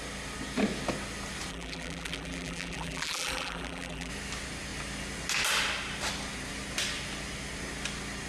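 Plastic air-cleaner parts of a Kubota tractor being handled and fitted: scattered clicks and knocks and two short scraping rustles over a steady low hum.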